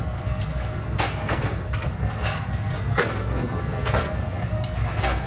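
Flywheel-driven mechanical power press running with a steady low rumble, and sharp metal clanks about once a second as steel cultivator-blade pieces are struck in the die.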